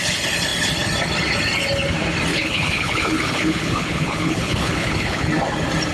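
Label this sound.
train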